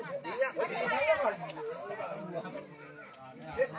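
People talking, voices overlapping in the first half and growing quieter near the end.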